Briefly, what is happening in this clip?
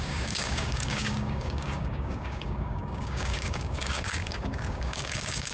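Clear plastic transfer film peeled off a vinyl decal and crinkled in the hands.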